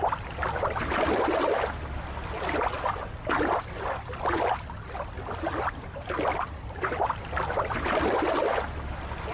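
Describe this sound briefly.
Water sloshing and splashing in a run of irregular swishes.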